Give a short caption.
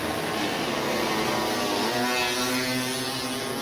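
A stream of vintage 50 cc two-stroke mopeds riding past one after another, many engines buzzing at once at overlapping, shifting pitches.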